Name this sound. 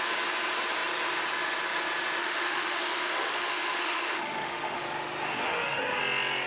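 milling machine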